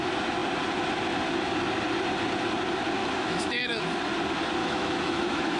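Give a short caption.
John Deere grapple skidder's diesel engine running under load as the machine back-drags the road with its blade.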